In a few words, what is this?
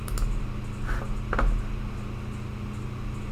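computer clicking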